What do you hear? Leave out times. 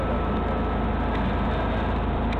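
Tow boat's engine running steadily at towing speed, with a constant rushing hiss of water and air over it.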